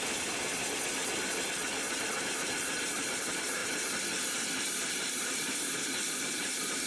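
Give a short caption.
Erie Steam Shovel Co. steam engine running steadily under steam, with a constant loud hiss of escaping steam.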